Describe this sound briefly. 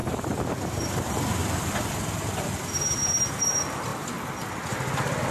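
Motorcycle engine running steadily while riding along a road, with wind rushing over the phone's microphone.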